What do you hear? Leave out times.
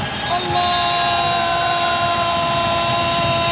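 Stadium crowd cheering a goal.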